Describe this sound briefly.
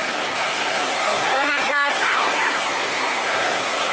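A steady rush of water: floodwater flowing fast across a street, with wavelets breaking over the road surface.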